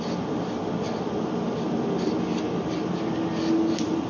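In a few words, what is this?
model engine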